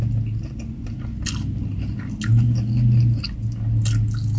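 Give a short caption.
Close-up chewing of a sauced fried chicken wing: wet mouth sounds and a few crisp crunches.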